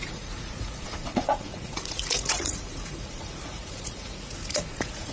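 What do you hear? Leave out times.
Sweet potatoes being scrubbed by hand in a bucket of water: irregular splashes and drips, with sharp knocks as the tubers hit each other and the bucket.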